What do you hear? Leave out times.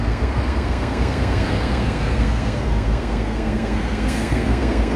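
Road traffic at an intersection.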